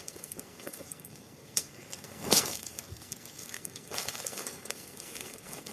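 Crinkling, rustling handling noises with scattered small clicks, and one loud sharp crack about two seconds in.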